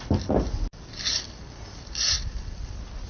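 Soft rubbing and scraping of small metal castings being set down and picked up on a workbench: a few brief shuffles and a faint click near the end.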